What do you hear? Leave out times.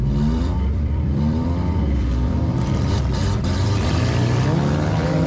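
Compact demolition derby car engines revving up and down over and over as the cars push and ram, with a few sharp bangs of cars colliding.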